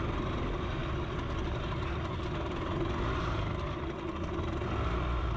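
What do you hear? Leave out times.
Suzuki FZ50 moped's small two-stroke engine running steadily while the moped is ridden along.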